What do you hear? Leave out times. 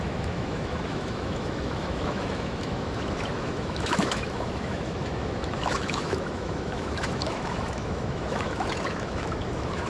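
Steady rushing outdoor noise with scattered light clicks and knocks.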